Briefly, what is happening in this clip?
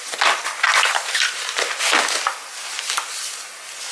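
Handling noises from a crocheted tote bag being lifted and set down.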